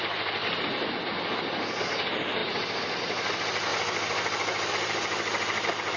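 Narrow-gauge diesel locomotive's engine running steadily while the locomotive travels along the track, heard from on board.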